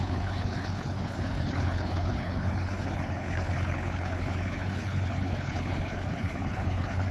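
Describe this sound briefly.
Mahindra Yuvo 585 4WD tractor's diesel engine running steadily under load as it drives a rotavator through a flooded paddy field, puddling the mud.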